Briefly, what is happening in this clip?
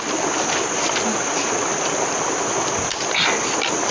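Dry firewood sticks knocking and clattering as they are laid on a pile: a few sharp wooden knocks.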